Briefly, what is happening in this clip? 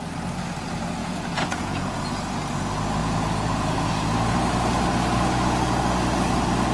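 JCB 3DX backhoe loader's diesel engine working under load as the front bucket pushes soil, its revs rising and dropping back again and again.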